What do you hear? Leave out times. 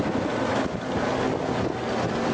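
Warner & Swasey No. 4A turret lathe running under power, its headstock gearing giving a steady whine over the motor's hum.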